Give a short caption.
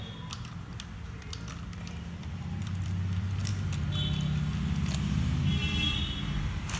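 A 1:18 scale RC rock crawler driving: its small electric motor and gears hum and whine, with scattered clicks.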